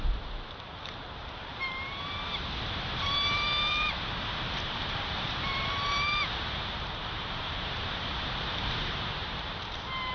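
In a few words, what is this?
wind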